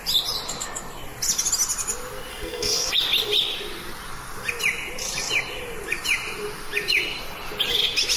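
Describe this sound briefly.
A chorus of wild birds chirping and calling.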